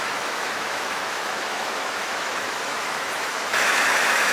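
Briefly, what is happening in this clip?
Steady rain falling on wet pavement and puddles.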